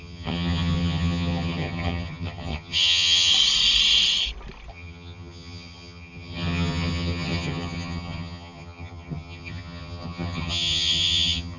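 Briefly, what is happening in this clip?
Scuba diver breathing through a regulator underwater, heard through a GoPro housing.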